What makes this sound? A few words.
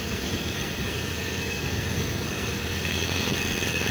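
model engine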